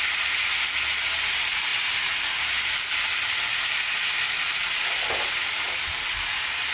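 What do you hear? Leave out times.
Ground pork and onion frying in a nonstick pan, a steady sizzle with small crackles.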